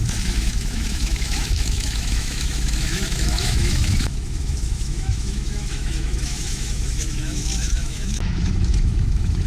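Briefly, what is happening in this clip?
Outdoor field sound by a river: wind on the microphone, water and indistinct voices, with a few knocks, changing abruptly several times.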